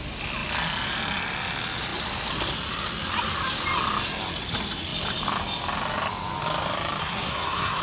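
Outdoor town park ambience: a steady rumble of road traffic, with scattered voices and higher tones coming and going.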